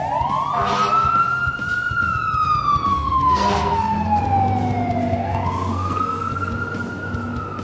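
Emergency vehicle siren in a slow wail, its pitch rising and falling twice, with two short sharp sounds about a second and about three and a half seconds in.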